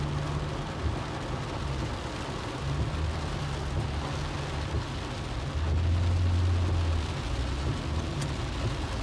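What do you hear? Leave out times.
Inside a car driving through heavy rain: a steady low engine and road drone, with the hiss of rain and tyres on the wet road.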